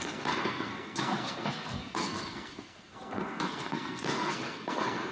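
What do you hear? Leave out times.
Tennis ball struck by rackets and bouncing on a hard court during a rally, about eight sharp pops at uneven intervals, each with an echo from the large indoor tennis hall.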